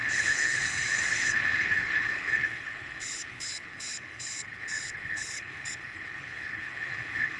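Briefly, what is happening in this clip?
Airflow rushing over the microphone of a paraglider in flight.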